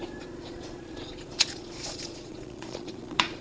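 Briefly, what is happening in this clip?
Close-up mouth sounds of a person chewing soft akara (fried bean cakes): irregular wet clicks and smacks, with a steady low hum underneath.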